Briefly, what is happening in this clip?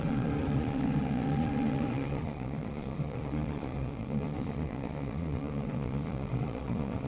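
Kawasaki Nippon Sharyo C751B metro train running at speed, heard from inside the carriage: a steady rumble and clatter of the wheels on the rails, with the steady whine of the traction motors.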